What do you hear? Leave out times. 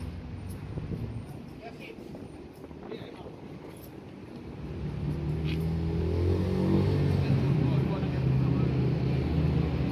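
A motor vehicle's engine passing close by on the street.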